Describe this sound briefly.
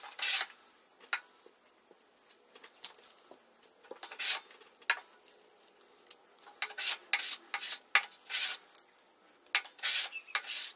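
Metal bench plane taking short strokes along a board's edge.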